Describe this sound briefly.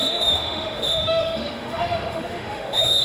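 A basketball bouncing on a hard court, with voices in the background.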